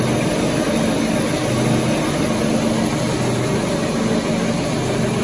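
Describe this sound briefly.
Colchester Chipmaster lathe running while its tool cuts a spinning cast iron flywheel: a steady mechanical running noise with a rasping cut.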